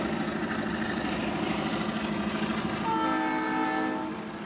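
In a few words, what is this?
train horn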